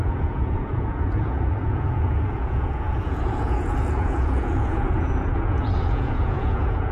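Steady low rumble of a Boeing 777 freighter's jet engines as it rolls out along the runway after landing.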